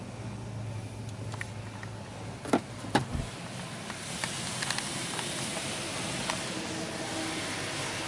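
Belanger Kondor KL1 touchless car wash spraying low-pH pre-soak onto the car, heard from inside the cabin as a hiss of spray on the body and glass that grows louder about halfway through. Two sharp knocks come about two and a half seconds in.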